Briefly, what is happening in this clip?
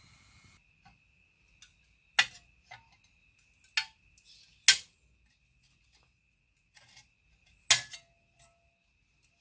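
Dremel rotary tool with a small grinding wheel cutting thick-gauge steel sheet: a high whine in several spells.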